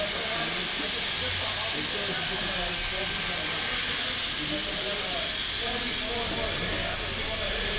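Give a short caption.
Milwaukee handheld paddle mixer running steadily at speed, a loud even motor whine and hiss as it stirs traffic-coating material in a pail.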